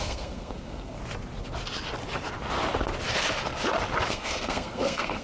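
Stiff waxed cotton and a leather knee patch rustling and scraping under the hands during hand-stitching, with a sharp click about two and a half seconds in and a busier run of rustling after it.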